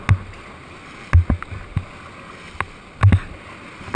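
Whitewater raft paddles stroking the water: a series of sharp, irregularly spaced splashing thumps, close to the microphone, over the steady rush of moving river water.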